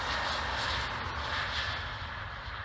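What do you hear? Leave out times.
Airbus A321neo LR's turbofan engines at takeoff thrust as the jet rolls down the runway and lifts off: a steady rushing jet noise over a deep rumble that swells as the aircraft passes.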